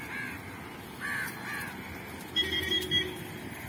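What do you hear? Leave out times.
Birds calling in short, scattered calls over a low outdoor background.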